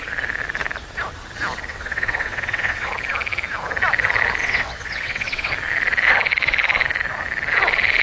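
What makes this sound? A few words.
frog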